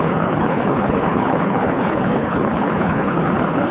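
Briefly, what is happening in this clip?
Vittorazi Moster two-stroke paramotor engine and propeller running steadily in flight, mixed with rushing air. It is heard through a narrow-band headset microphone.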